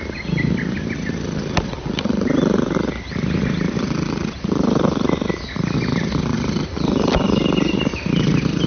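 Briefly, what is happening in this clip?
Grey Russian Blue–type stray cat purring while being stroked.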